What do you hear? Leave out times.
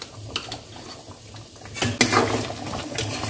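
Metal spoon stirring a thick curry in a steel kadai, scraping and clinking against the pan.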